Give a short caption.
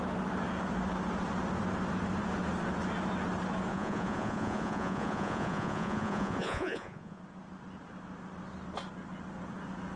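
Steady motor-vehicle hum from the street, with a low drone.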